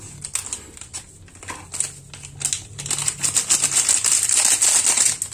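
A foil seasoning sachet crinkling as it is handled and squeezed out over noodles, most dense in the second half.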